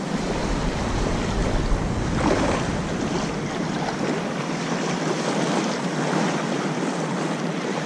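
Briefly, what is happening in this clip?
Small waves lapping and washing on a sandy shore.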